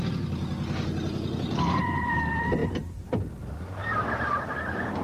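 An old convertible's engine running as the car drives away, with a short high squeal about one and a half seconds in and a wavering squeal near the end.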